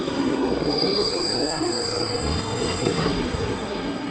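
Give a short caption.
Glasgow Subway train running into the station along the platform: a steady rumble of wheels on rail.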